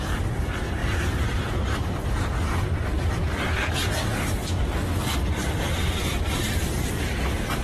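Cloth rubbing and wiping oil over the sanded surface of a wooden cutting board in soft, scuffing strokes, over a steady low hum.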